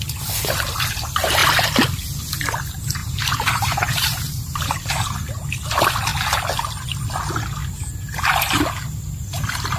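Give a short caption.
Water splashing and sloshing in irregular bursts.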